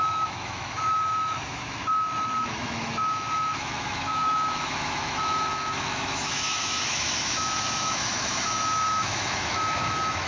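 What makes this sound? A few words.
backup alarm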